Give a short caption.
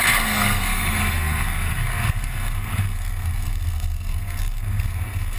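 Car engine and road noise heard inside a car's cabin, a steady low drone.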